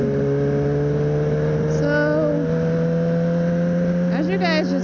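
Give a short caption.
Sport motorcycle's engine heard from the rider's seat, pulling away and accelerating.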